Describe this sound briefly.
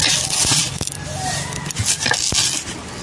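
Stone roller being pushed back and forth over dry-roasted sesame seeds on a flat stone grinding slab, a gritty scraping with crackles as the seeds crush into a coarse powder.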